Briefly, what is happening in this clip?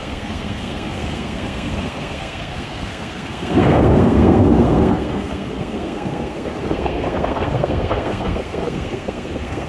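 Heavy rain falling steadily as a dense hiss.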